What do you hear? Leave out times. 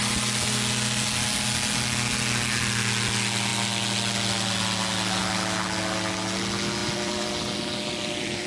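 Powered parachute's engine and pusher propeller revving up to full power for the takeoff run, a loud steady drone.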